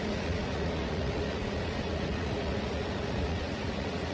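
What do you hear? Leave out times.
Aircraft engines running steadily as a plane taxis: a loud, steady rush with a steady low hum.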